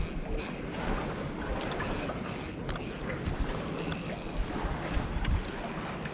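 Sea waves washing on a sandy shore, with irregular low gusts of wind rumbling on the microphone and a few faint clicks.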